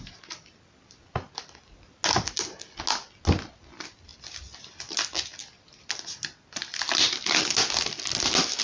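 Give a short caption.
Plastic packaging wrap crinkling and tearing as it is pulled off a product box.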